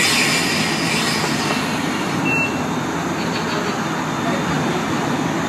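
CPTM Series 4400 electric multiple unit starting to pull away from the platform. A burst of compressed-air hiss runs for about two seconds, with a sharp click just under half a second in and a short high beep about two and a half seconds in, then the steady running noise of the train getting under way.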